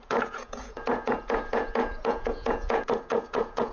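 Chinese cleaver chopping garlic and ginger on a wooden chopping board. One stroke comes first, then from about a second in a quick, even run of about five or six chops a second.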